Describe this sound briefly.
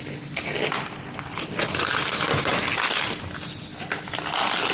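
Clear plastic zip-lock bag crinkling as it is handled and opened.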